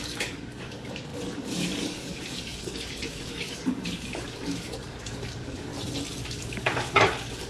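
Water running from a kitchen tap into the sink as a steady hiss, with sharp knocks about half a second in and again, loudest, about seven seconds in.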